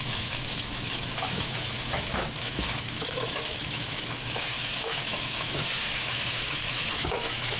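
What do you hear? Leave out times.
Chopsticks and spatulas clicking and scraping against steel pans and bowls as food is stirred.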